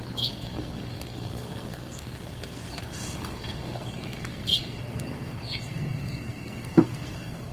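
Small songbirds giving a few short, sharp chip calls, three of them clear, over a faint steady hum, with one louder sharp click near the end.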